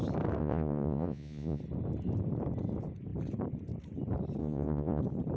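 Sea wind buffeting a phone's microphone in a loud, gusting rumble that eases briefly about a second in.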